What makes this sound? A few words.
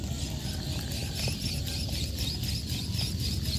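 fishing reel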